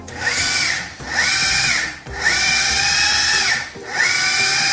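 Food processor motor pulsed four times, each burst a whine that rises as the blade spins up and falls away as it stops, the last and longest still running at the end. The blade is working ice water into a flour, butter and shortening pie-dough mix.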